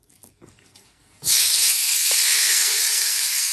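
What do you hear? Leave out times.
Marinated chicken breast sizzling on the hot ribbed plate of an electric contact grill.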